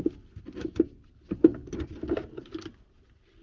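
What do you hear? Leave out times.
Scattered knocks, scrapes and rustles of gloved hands handling a furnace inducer blower assembly and its cabinet parts.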